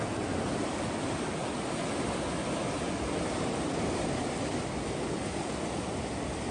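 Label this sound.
creek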